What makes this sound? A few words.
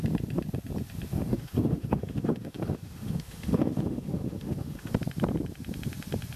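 wind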